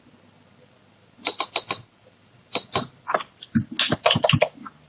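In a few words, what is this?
computer mouse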